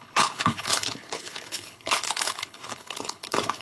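Rustling and crinkling of a sheet of decoupage paper being picked up and handled, in irregular short bursts.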